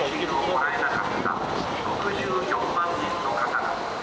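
Election campaign speech over a loudspeaker, with a steady hum of city street noise under it.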